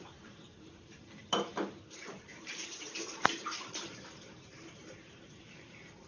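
Bathroom sink tap running into the basin, with a few sharp clicks and knocks of a toothbrush and toothpaste tube being handled at the sink, the loudest a little after halfway.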